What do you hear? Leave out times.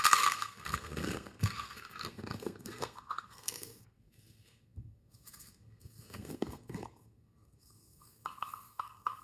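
Small plastic slime pots being handled and opened, and slime being pulled out of them with sticky crackling and tearing noises, in several separate bursts.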